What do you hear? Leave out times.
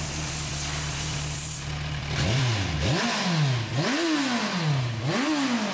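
Kawasaki Z1000SX's inline-four engine, fitted with a carbon-fibre silencer, idling steadily.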